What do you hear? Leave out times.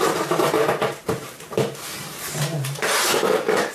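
Cardboard box being handled and its top lifted: rustling, scraping and knocking of cardboard.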